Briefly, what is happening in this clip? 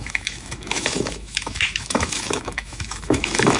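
Snap-off utility knife blade scraping the surface of a lump of mokka clay: a run of short, gritty scrapes at an uneven pace, with small bits of clay crumbling off.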